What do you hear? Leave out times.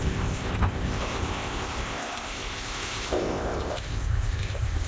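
Land Rover Defender's engine running as it ploughs through a river crossing.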